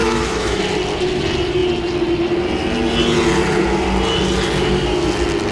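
Late model stock cars' V8 engines running steadily at race speed around the track, heard as one continuous engine drone.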